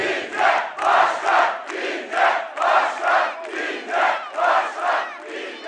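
A large rally crowd chanting in unison, a loud rhythmic chant of about two to three beats a second.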